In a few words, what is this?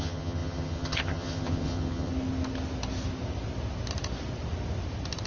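computer mouse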